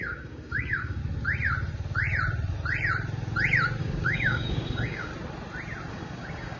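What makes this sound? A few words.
vehicle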